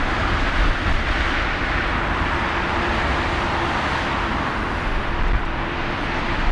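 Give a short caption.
Boeing 787 Dreamliner's General Electric GEnx turbofans at takeoff thrust during the takeoff roll.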